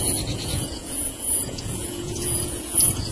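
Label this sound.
insects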